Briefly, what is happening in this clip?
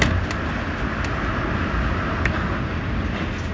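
Typhoon wind and heavy rain.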